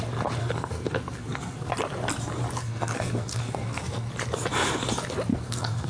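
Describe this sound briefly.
Boxer mother licking and mouthing her newborn puppy just after delivering it in its amniotic sac: a continuous run of irregular wet licking clicks and smacks over a steady low hum.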